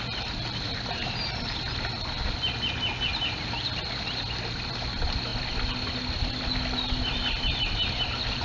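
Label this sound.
bird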